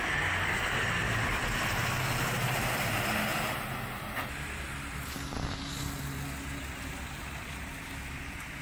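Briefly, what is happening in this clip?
Road traffic passing on a highway.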